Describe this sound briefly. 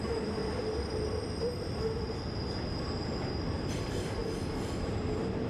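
Norfolk Southern train rolling through a sharp curve: the wheel flanges grind against the rail in a steady high squeal over the rumble of the cars.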